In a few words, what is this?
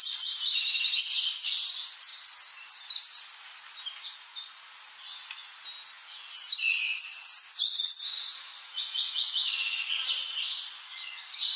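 bird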